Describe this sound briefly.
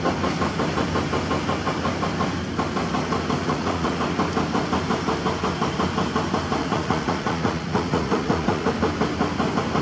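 Heavy diesel engines of an excavator and a dump truck running steadily.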